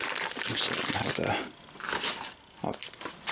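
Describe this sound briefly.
Plastic packaging bag crinkling and rustling in irregular bursts as it is handled.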